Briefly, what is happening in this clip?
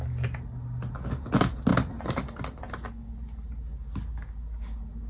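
White Mountain cardboard jigsaw puzzle pieces clicking and tapping on a tabletop as they are picked up, sorted and tried, in irregular clusters of small clicks.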